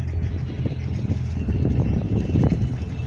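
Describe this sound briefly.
Steady low rumble of motor traffic, with small irregular splashes and dabbling from mallard hens feeding at the surface.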